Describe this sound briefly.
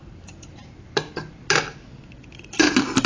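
Metal clicks and light clanks of a Bajaj pressure cooker's lid being fitted and locked shut.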